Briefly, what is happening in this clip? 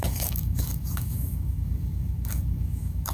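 Slime being squished, pressed and poked by hand, giving irregular sharp clicks and pops.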